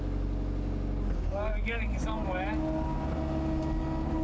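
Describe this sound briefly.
Hydraulic excavator's diesel engine running steadily under load while it digs mud.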